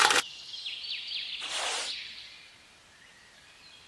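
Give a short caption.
Dried soybeans scooped from a pile and poured into a small model seed hopper.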